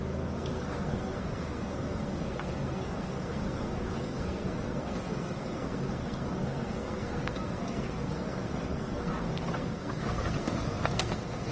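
Small tabletop mist fountain running: a steady low hum with water trickling and bubbling. A few sharp clicks come near the end.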